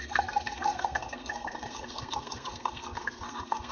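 Red wine being poured from a glass bottle into a stemmed wine glass: a steady stream with rapid glugs from the bottle neck.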